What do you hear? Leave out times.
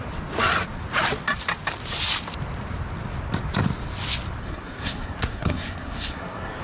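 Metal end bars of a folding FEMA emergency cot being fitted into the frame corners by hand: scattered sharp metal clicks and knocks, with the fabric rustling and scraping in two spells and footsteps shuffling on dry pine needles and leaves.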